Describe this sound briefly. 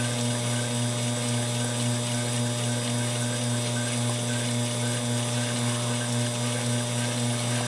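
Sherline mill's spindle motor running steadily, an even electric hum that holds the same pitch and level throughout.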